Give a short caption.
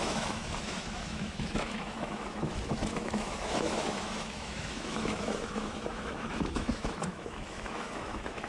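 Mountain bike being ridden along a dirt trail: wind rushing over the microphone and tyres rolling on the ground, with frequent sharp knocks and rattles as the bike goes over bumps.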